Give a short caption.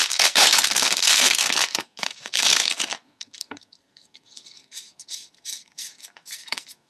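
A Magic.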